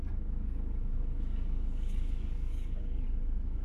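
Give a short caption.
Van engine idling, a steady low rumble heard from inside the cab.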